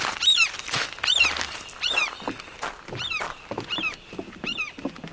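A bird calling over and over, about eight short high-pitched calls, each falling in pitch, evenly spaced under a second apart.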